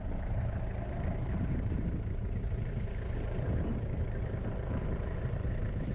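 Forklift engine running steadily at idle while it holds a gate up on its forks.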